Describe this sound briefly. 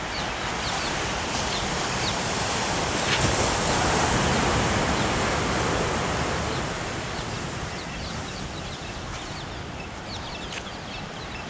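Sea waves washing onto a sandy beach, with wind on the microphone.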